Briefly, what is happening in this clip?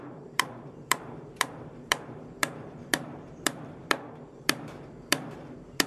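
Hammer striking a wooden brace on a timber roof post.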